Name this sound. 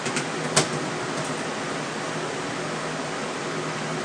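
room tone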